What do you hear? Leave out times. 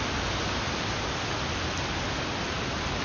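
Steady rain falling, an even hiss with no breaks.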